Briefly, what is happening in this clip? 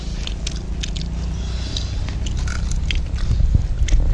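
Tin-roasted tandoori chicken being torn apart by hand and chewed, the crisp skin and meat crackling in many short clicks.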